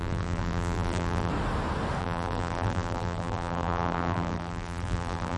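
Street traffic noise: a steady rumble of road traffic with passing cars swelling about half a second in and again around three and a half seconds in.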